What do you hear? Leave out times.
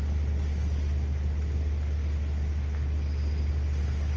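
Diesel railcar engine idling at the platform, a steady low rumble.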